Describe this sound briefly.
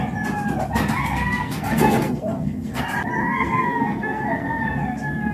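Roosters crowing again and again, one long wavering crow after another.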